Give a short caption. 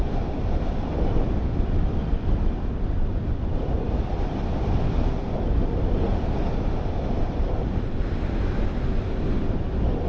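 Steady wind noise on the microphone of a moving motorcycle, with the Bajaj Pulsar NS 200's engine and tyres running underneath at road speed.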